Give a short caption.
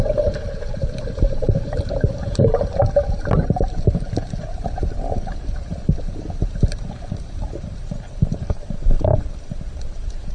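Underwater sound picked up by a spearfisher's camera below the surface.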